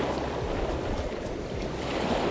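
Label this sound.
lake waves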